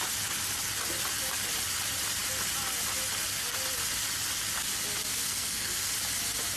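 Mushrooms and diced onions sizzling steadily as they sauté in butter and oil in a frying pan, with a few small pops.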